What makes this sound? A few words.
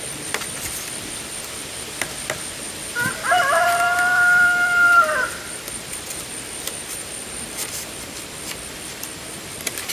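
rooster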